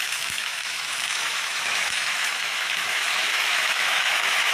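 Freshly washed bottle gourd leaves and cut vegetables sizzling in hot mustard oil, a steady frying hiss that grows louder toward the end as the wet greens hit the oil.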